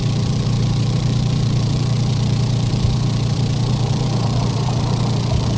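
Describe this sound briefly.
Car engine running, heard from inside the cabin as a steady low drone.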